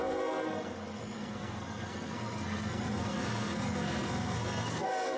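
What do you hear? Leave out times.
BNSF diesel freight locomotives approaching and passing close by, sounding the air horn in repeated blasts.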